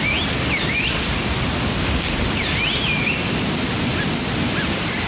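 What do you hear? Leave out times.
A huge flock of small birds overhead: a dense, rain-like din of many calls with scattered high chirps and squeaks.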